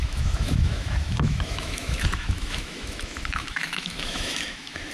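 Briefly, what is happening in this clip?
Wind buffeting the microphone in gusts, with scattered clicks and rustles from a knife slitting open a snakehead's belly and hands pulling the fish apart on cardboard.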